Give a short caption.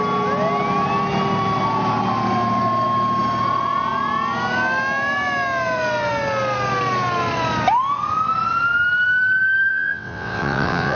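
Several antique fire trucks' sirens wailing at once, overlapping tones winding up and down in pitch.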